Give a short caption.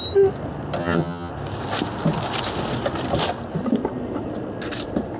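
Irregular light tapping and clicking of a German Shepherd's paws and claws on a wooden porch deck as she walks about.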